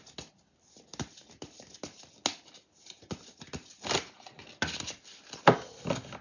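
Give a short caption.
A deck of oracle cards being shuffled by hand: a run of quick papery slaps and rustles, thickening into louder bursts late on.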